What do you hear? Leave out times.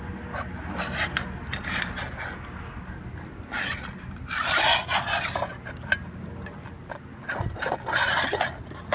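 Polish Lowland Sheepdog puppy eating from a stainless steel bowl with a rubber chew toy in it: irregular licking and chewing, the toy and muzzle rubbing and scraping on the metal, with frequent sharp clinks of the bowl and a few longer scraping stretches.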